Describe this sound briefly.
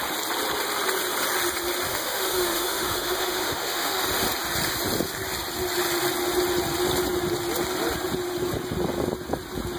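Four-wheel-drive electric Club Car golf cart, with bolt-on electric front hub motors, driving through deep mud: a steady electric motor whine over the wet churning and splashing of its mud-caked tyres.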